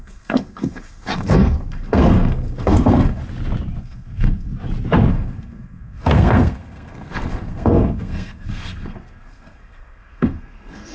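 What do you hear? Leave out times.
Heavy, freshly ripped timber pieces knocking and thudding on a wooden deck rail as they are handled and set down: a string of irregular dull knocks.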